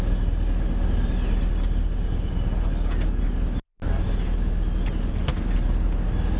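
Party fishing boat's engine running at idle, a steady low rumble, with faint voices of the anglers over it. The sound cuts out for a moment a little over halfway through.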